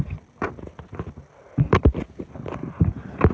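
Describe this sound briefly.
Irregular knocks and thumps, close to the microphone.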